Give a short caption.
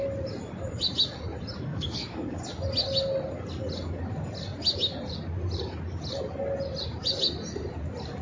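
Small birds chirping over and over in short high notes.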